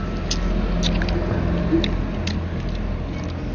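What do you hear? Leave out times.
A young child biting and chewing a small, firm green fruit close to the microphone: scattered sharp, crisp clicks of bites and chews throughout.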